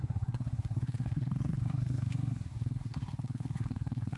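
Small motorcycle engine running at low speed as it rides slowly through dense undergrowth, a steady low drone with rapid even firing pulses. It eases off and grows quieter a little under two and a half seconds in.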